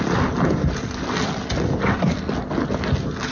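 A foam-soaked car wash sponge squeezed and kneaded in a tub of detergent suds: irregular wet squelches and bubbly pops over a hiss of foam, the sharpest squelch a little before two and a half seconds in.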